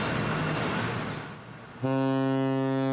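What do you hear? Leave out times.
Steady outdoor noise.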